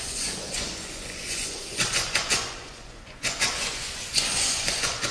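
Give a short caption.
Paper played as a percussion instrument by several players: rustling and crinkling paper noise in phrases.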